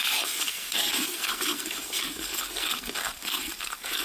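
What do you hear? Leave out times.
Metal ladle stirring and scraping curry paste frying in oil in a wok: a steady sizzle broken by frequent, irregular sharp scrapes and clinks of metal on the pan.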